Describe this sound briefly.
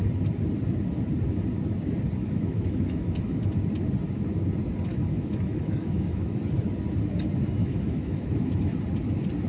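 Steady low rumble of engine and airflow noise inside the cabin of an Airbus A321neo climbing out after takeoff.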